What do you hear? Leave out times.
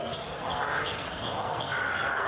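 European robins and other small woodland birds singing, with overlapping phrases of high, rapid trills and lower repeated whistled notes.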